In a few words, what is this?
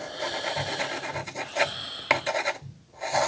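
pencil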